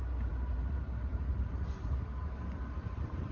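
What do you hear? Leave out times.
GB Railfreight Class 66 diesel locomotive approaching on the line, its deep two-stroke engine drone growing steadily louder as it nears.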